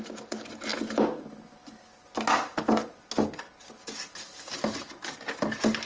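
Small handling noises: irregular light clicks, taps and rustles as a little essential oil bottle and cotton wool are handled and put back, the sharpest clicks about a second in and again at two and a half seconds.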